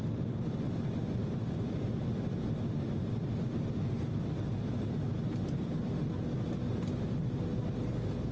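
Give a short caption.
Steady cabin noise inside an Embraer E190 jet airliner on descent: a low roar of its turbofan engines and the airflow past the fuselage, with a steady hum and a faint high whine.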